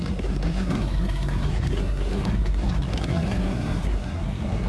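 Performance powerboat engines running steadily at low revs: a loud, deep, even engine sound with no revving.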